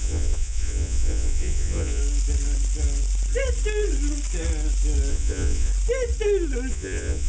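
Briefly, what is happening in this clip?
Chicken leg quarters sizzling steadily as they brown in oil in a skillet.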